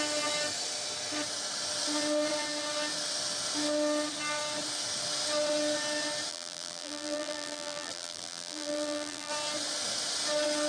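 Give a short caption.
CNC wood router carving a repeating decorative motif into a wooden panel: the spindle and bit give a steady high hiss of cutting wood.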